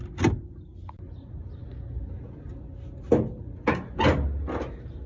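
Ford E250 van's hood release pulled with two sharp clunks, then a series of clunks and knocks as the hood is unlatched and lifted open.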